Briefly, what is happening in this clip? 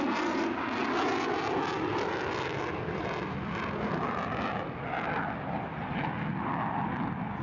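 Loud, continuous jet engine noise from an F-22 Raptor's twin Pratt & Whitney F119 turbofans as it flies overhead, with a sweeping, phasing whoosh as the aircraft passes.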